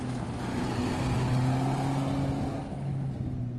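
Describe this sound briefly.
Renault Duster rally car passing on a dirt stage.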